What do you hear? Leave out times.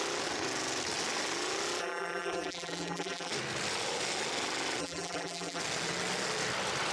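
Several demolition derby cars' engines revving hard and dropping back again and again, rising and falling in pitch over a dense, loud roar.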